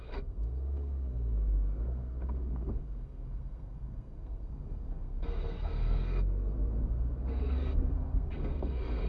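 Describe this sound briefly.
Car driving through town heard from inside the cabin.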